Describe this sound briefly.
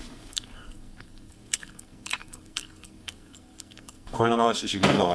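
A person chewing close to the microphone: irregular small crunches and clicks, over a faint steady hum.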